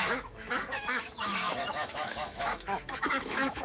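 Flock of geese honking with ducks calling among them: many short, overlapping calls repeated throughout, from poultry excited at feeding time.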